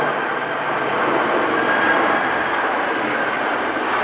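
Boeing 767-300 freighter's twin jet engines passing on final approach with the landing gear down: a steady jet rumble and hiss with a faint steady whine above it.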